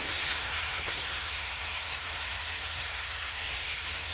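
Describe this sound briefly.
Shredded Korean radish dropped into hot perilla oil in a nonstick pan.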